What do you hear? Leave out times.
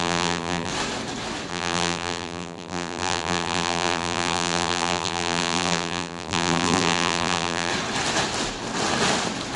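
Plastic wrapping crinkling and rustling as a plastic-wrapped papasan cushion is pushed and pulled out through its rattan frame. A few louder rustles stand out.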